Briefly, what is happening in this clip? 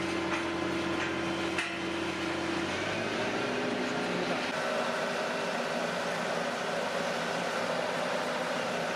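Boatyard travel lift running steadily, its engine and hydraulics giving several held whining tones that shift in pitch a few times, with a few sharp metallic clanks.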